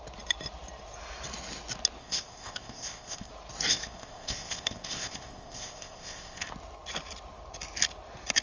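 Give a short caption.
A small metal hand digging tool scraping and scooping through gritty, stony soil, with irregular sharp scrapes and clicks as it catches on grit and pebbles.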